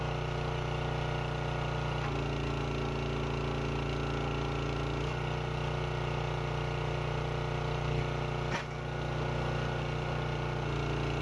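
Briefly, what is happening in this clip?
Small gas engine of a Champion 27-ton hydraulic log splitter running steadily.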